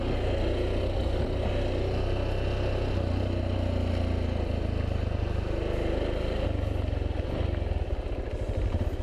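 Yamaha XTZ 250 Lander's single-cylinder engine running steadily as the motorcycle rides along a dirt road, a constant low rumble.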